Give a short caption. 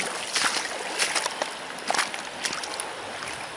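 Steady rushing of a shallow taiga river.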